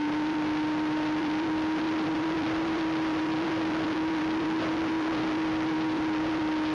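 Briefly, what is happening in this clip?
Motor of a radio-controlled model Me 163 Komet, heard from its onboard camera, running with a steady whine over loud rushing-air noise.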